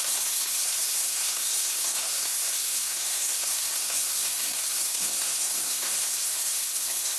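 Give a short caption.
Bite-sized chicken pieces sizzling steadily in a nonstick skillet on a burner turned down to low.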